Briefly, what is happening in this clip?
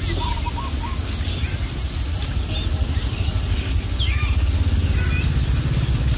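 Outdoor rural ambience.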